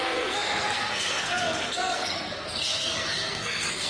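Basketball game in a gym: a ball bouncing on the hardwood court amid the voices of players and spectators.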